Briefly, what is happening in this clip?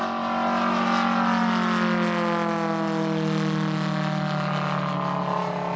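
Gasoline radial engine of a large-scale model airplane (a Gilmore Red Lion replica) in flight.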